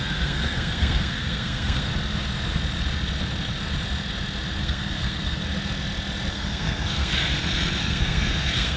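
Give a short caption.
Ducati sport bike's engine running hard at freeway speed under a steady rush of wind noise.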